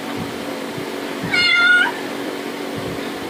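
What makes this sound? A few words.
cat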